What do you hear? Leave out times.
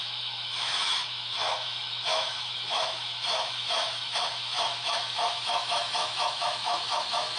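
Sound decoder of a Märklin model steam locomotive: a steady hiss of steam.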